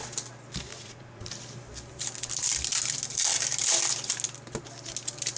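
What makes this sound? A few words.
card pack wrapper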